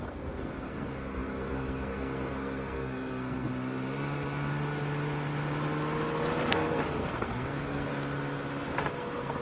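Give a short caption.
Snowmobile engine running under a varying throttle, its pitch stepping up and down several times.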